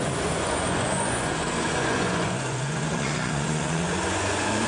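Off-road truck engine running in deep mud, its revs rising and falling through the second half, over a steady noisy rumble. A thin high whine glides upward in pitch over the first half.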